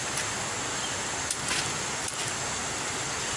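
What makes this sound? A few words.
clicks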